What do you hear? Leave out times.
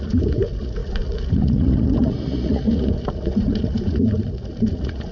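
Scuba diver breathing through a regulator underwater.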